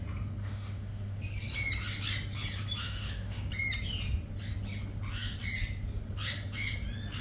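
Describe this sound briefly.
Lovebirds squawking in clusters of short, harsh, rapid calls.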